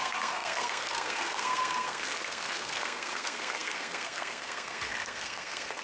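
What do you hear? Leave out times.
Live audience applauding.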